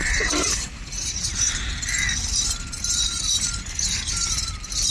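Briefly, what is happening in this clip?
A herd of goats walking past on a dirt track: many hooves ticking and scuffing in an irregular patter over a steady low rumble, with a few short calls.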